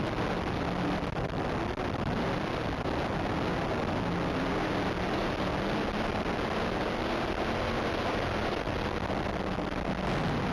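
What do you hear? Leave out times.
IMCA dirt modified's V8 engine heard from inside the car, very loud and steady, with the revs rising and falling as the throttle is worked on the track.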